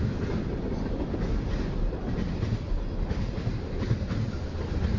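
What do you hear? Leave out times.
CSX mixed freight train of tank cars, open-top hoppers and boxcars rolling past at close range: a steady rumble of steel wheels on rail, with continual rapid clicking as the cars go by.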